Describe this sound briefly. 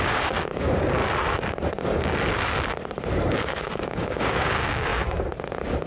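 Large aerial fireworks display going off.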